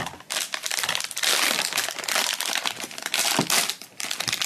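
Foil blind-box bag crinkling as it is handled and pulled from its cardboard box, a dense run of crackles that is loudest in the middle.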